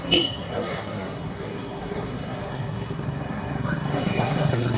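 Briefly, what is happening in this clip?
Road traffic and people's voices on a bridge.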